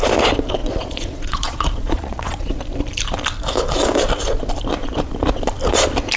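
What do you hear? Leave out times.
Close-miked eating of Maggi instant noodles.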